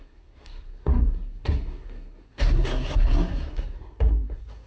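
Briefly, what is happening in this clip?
Repeated thumps and rattling bangs of an over-the-door mini basketball hoop shaking the wooden door as a small ball is dunked through it, mixed with jump landings on carpet. The bangs come in two clusters, with quieter single knocks between.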